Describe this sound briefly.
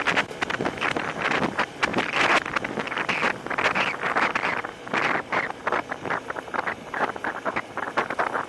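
Off-road motorcycle ridden over a gravel trail, heard from the bike itself.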